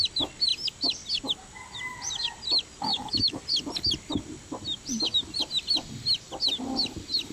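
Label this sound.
chick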